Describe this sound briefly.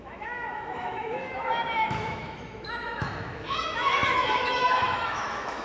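Volleyball rally on a hardwood gym court: sharp thuds of hands hitting the volleyball and repeated sneaker squeaks on the floor, with voices in the gym.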